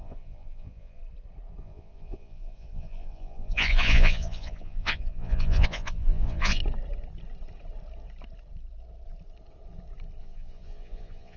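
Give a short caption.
Muffled underwater sound from a camera held just below the sea surface: a steady low rumble with gurgling.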